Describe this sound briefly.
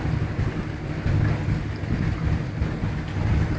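A boat's engine running steadily inside a canal tunnel: a low, continuous drone.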